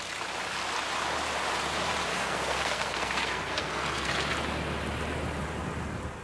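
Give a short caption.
UAZ Hunter off-roader driving through a muddy puddle on a dirt track: engine running under a rush of tyres splashing water and mud.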